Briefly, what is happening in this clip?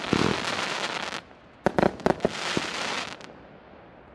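Fireworks battery of 25 mm tubes firing: a rapid string of launch reports and bursting shells.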